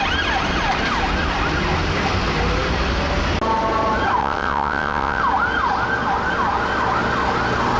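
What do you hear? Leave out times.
UK police vehicle sirens on an emergency run. A Ford Transit police van's rapid yelp comes first, with its quick up-and-down sweeps.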